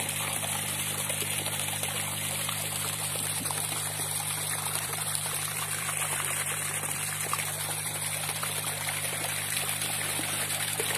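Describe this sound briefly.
Water pouring steadily from a pipe into a tarpaulin-lined fish tank and splashing on the agitated surface, with a steady low hum underneath.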